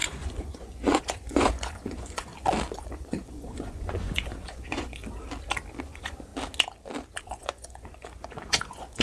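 Close-miked eating: a person chewing and biting pork curry with rice and raw salad, with irregular crunches and wet mouth clicks.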